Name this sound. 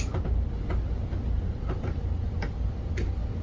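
clicking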